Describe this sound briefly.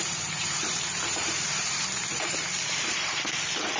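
Gongura and spinach leaves with tempering frying in oil in a non-stick kadai, sizzling steadily, while a steel spoon stirs them and clicks and scrapes against the pan.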